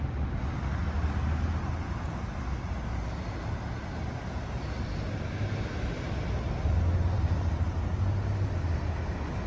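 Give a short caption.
Road traffic: a steady outdoor rumble of vehicles, swelling now and then as one passes.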